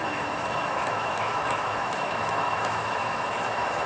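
A run of faint, light ticks, about two to three a second, from a paint-loaded nail-art liner brush being tapped at its neck to splatter paint.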